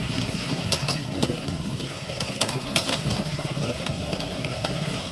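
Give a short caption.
Motorcycle engine running steadily while riding over a rough road, with scattered knocks and rattles.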